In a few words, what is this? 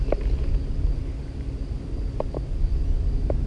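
wind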